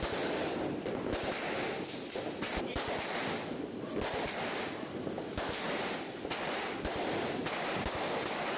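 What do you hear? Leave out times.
Fireworks going off in a loud continuous barrage: rapid bangs and crackling stars following one another without a pause, with a constant hiss and crackle.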